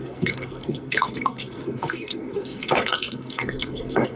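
Raw chicken pieces being mixed by a gloved hand in a thick mustard marinade: wet squelches and smacks at irregular moments, with a few sharper clicks.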